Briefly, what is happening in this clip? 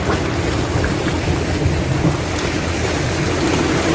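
Sea waves washing in and breaking against shoreline rocks.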